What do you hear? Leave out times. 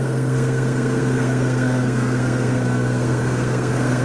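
Floatplane's piston engine and propeller running at a steady, loud drone as the plane lifts off the water and climbs.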